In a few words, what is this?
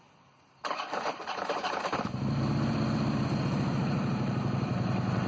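motorcycle engine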